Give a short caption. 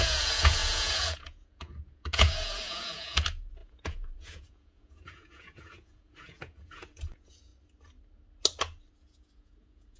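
Small clicks and taps of hand tools and wire being handled.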